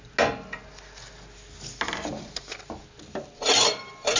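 A sharp click, then a mower's reel cylinder turned by hand, snipping and rasping through paper against the bottom blade, with two loud crisp cuts near the end. This is the paper test of the cylinder-to-bottom-blade setting, and here it gives a clean scissor cut.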